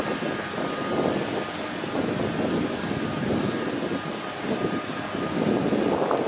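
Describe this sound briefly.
Wind buffeting the camera microphone in gusts.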